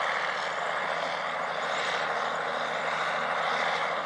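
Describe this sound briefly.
Steiger PTA-325 tractor's Caterpillar 3406 six-cylinder turbocharged diesel working steadily under load while pulling a strip-till bar, growing gradually louder as the tractor comes closer.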